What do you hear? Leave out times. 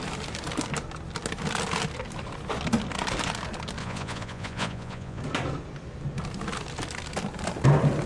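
Kitchen clatter with scattered knocks.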